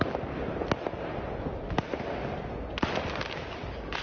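Fireworks going off: about five sharp bangs, roughly one a second, over a steady rushing noise.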